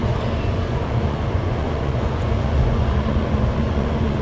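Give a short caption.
Steady low rumble of boat engines with a constant droning hum.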